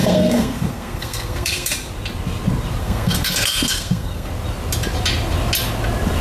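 Light metal clinks and rattles, irregular and short, from a metal-framed dining chair and its bolts being handled and fastened by hand, over a steady low hum.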